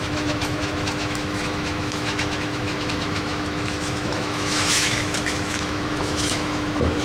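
Crushed stone chips poured from a small plastic zip bag, the grains landing on a wooden bowl in many small clicks, with a louder rustling burst about four and a half seconds in. A steady low hum runs underneath.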